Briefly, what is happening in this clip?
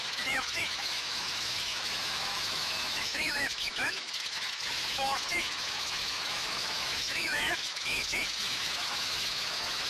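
Ford Escort Mk2 rally car's Pinto four-cylinder engine running hard, heard loud from inside the cabin. The engine note rises and falls through gear changes, under a steady rush of road and tyre noise.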